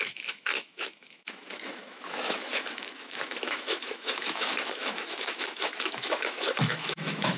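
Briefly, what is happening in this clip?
Close-miked chewing and biting of a glazed yeast donut dipped in yogurt: a dense, irregular run of small wet mouth clicks and smacks.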